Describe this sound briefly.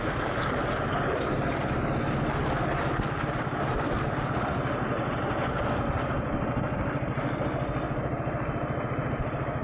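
Vehicle running steadily as it travels along, with wind and road noise on the microphone.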